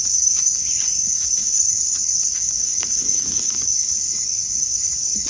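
Steady high-pitched insect chorus, with scattered faint rustles and clicks.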